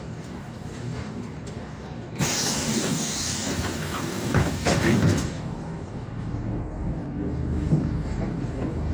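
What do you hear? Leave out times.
Interior of a MAZ 105.465 city bus: low diesel engine hum with scattered rattles and knocks.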